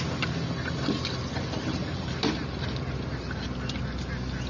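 Metal ladle clinking and scraping in a steel cooking pot as meat and broth are scooped out and served, with a sharper clink about two seconds in. Short animal calls, like quacking, come in among the clinks.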